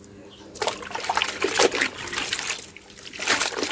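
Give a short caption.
Cloth napkins being hand-washed in a plastic tub of soapy water: water splashing, trickling and dripping as the wet cloths are kneaded, wrung and lifted out. It comes in irregular bouts, with a few brief pauses.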